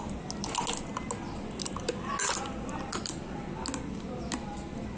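Irregular light clicks and clinks, like kitchenware being handled, while sweet lassi is poured from a mixing bowl into a terracotta cup.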